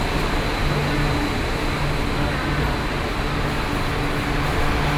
Xihu Station, Taipei - On the platform
On the platform waiting for the train, Binaural recordings, Sony PCM D50 + Soundman OKM II